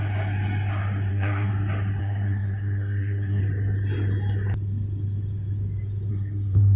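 Steady low electrical and machinery hum of a hatchery's running equipment, with fainter higher tones over it that stop suddenly about four and a half seconds in. The hum steps up louder near the end.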